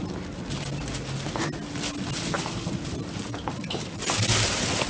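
Black plastic bin bag rustling and crinkling as it is handled and carried, with a few light clicks; the rustle gets much louder about three and a half seconds in.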